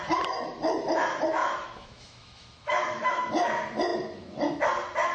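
Several dogs barking at once, many overlapping barks in two bouts with a brief lull about one and a half seconds in.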